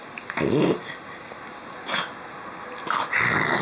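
A puppy growling in play while a hand rubs and wrestles with it: a short growl about half a second in, a brief one about two seconds in, and a longer growl near the end.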